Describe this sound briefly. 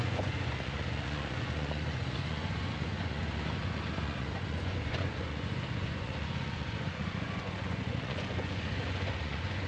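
Motorcycle engine running under way over a steady rushing noise.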